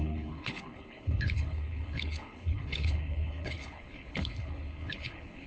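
Bicycle riding on a concrete road: uneven low rumble of wind and tyres, with a sharp tick repeating about every three-quarters of a second.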